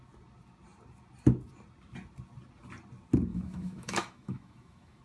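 A small toy ball dropped by a baby, knocking as it falls and hits: one sharp knock about a second in, then a louder run of thumps and knocks from about three seconds in.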